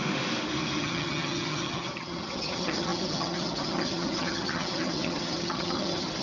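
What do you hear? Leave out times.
Electric drain-cleaning machine running, spinning a steel spiral cable inside a drain pipe.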